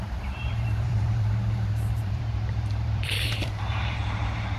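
A steady low mechanical hum, with a short burst of hiss a little over three seconds in.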